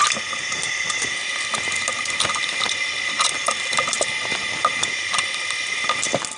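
Irregular small clicks and taps of plastic parts as the opened Bose HomeSpeaker 300 housing is handled and its top assembly worked loose, with one sharper click about four seconds in. A faint steady high whine sits underneath.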